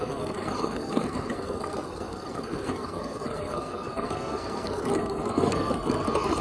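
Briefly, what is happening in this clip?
Traxxas Stampede RC monster truck driving along a paved road, heard from a camera mounted on its body.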